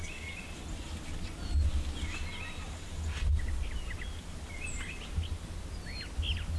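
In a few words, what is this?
birds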